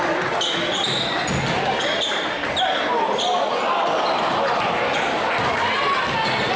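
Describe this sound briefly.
Basketball dribbling and bouncing on a hardwood gym floor amid the steady chatter of spectators in a large gymnasium, with short high squeaks scattered through.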